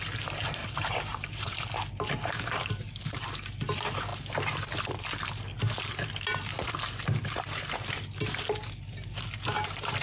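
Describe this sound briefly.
Raw goat meat being worked by hand with spice paste and oil in a glass dish: irregular wet squishing and small clicks of meat and bone against the glass, with no steady rhythm.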